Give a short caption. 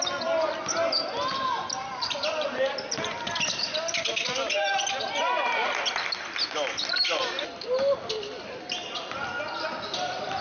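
Live basketball play on an indoor hardwood court: the ball bouncing on the floor as it is dribbled, with sharp sneaker squeaks and players' voices.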